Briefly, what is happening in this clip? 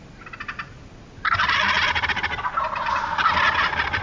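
Wild turkey gobbling over and over.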